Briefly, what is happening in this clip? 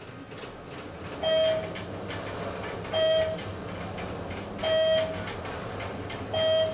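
ThyssenKrupp elevator car descending, its ride giving a steady low rumble.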